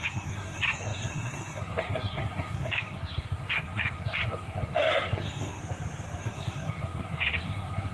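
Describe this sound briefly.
Birds calling.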